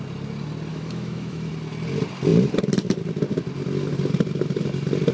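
Modified twin-turbo Mitsubishi Lancer Evolution engine idling steadily, then revved about two seconds in and held on its launch-control (2-step) limiter, which breaks the revs up into a rapid, irregular crackle of exhaust pops and bangs.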